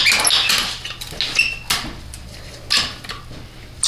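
Manual dual-cartridge dispensing gun being squeezed to extrude two-part epoxy paste. The trigger and plunger rod click and clatter in a quick run in the first second, then click singly about once a second.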